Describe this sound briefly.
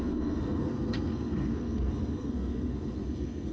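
Bybanen light rail tram (Stadler Variobahn) running, heard from on board.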